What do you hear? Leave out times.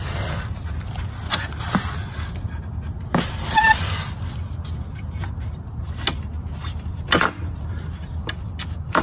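Solid teak chair parts being handled and worked into alignment: some brief rubbing and scraping of wood on wood.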